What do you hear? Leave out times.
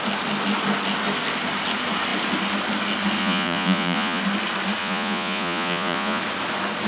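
A 00 gauge model train, two model steam locomotives double-heading a rake of Pullman coaches, running along the track: a steady rumble of small electric motors and wheels on rail with light clicking, growing a little louder as the train passes close.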